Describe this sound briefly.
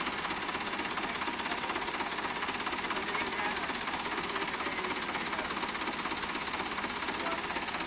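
Forklift engine running steadily with a fast, even rattle.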